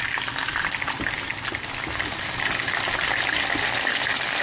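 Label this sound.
frying food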